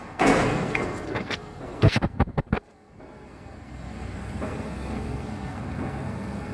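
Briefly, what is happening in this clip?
Pile-driver hammer blows echoing along a street.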